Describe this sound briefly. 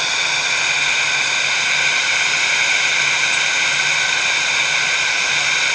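Airbus A319 jet engines running at idle on the ramp: a steady, rushing hiss with a high whine.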